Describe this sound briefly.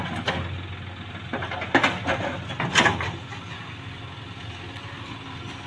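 Diesel engines of a JCB 3DX backhoe loader and a Swaraj tractor running steadily.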